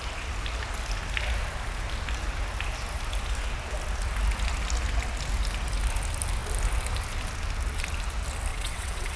Vilvoorde, Belgium - Dirty underground river
Walking into the underground river Senne, called Zenne in dutch. The Senne river is underground during 11,5 kilometers, crossing all Brussels city. There's 3 tunnels, from Anderlecht to Vilvoorde. Here it's the last tunnel, in the Vilvoorde city. It's very dirty everywhere, will I survive ?